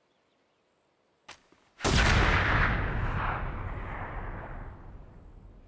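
A single gunshot, with a long echoing decay that dies away over several seconds. A short sharp click comes about half a second before it.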